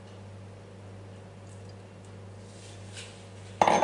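Raspberries being dropped by hand into a plastic blender beaker, with a few faint soft clicks over a steady low hum. Just before the end comes one loud, short knock: the glass bowl set down on the counter.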